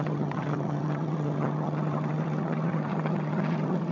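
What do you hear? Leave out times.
1979 Suzuki GS425L's air-cooled parallel-twin engine pulling at road speed, its pitch climbing slowly.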